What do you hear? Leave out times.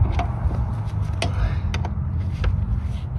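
Wrench clicking on the metal fitting of a car's clutch hard line as it is tightened, a scatter of small sharp clicks at irregular intervals over a steady low hum.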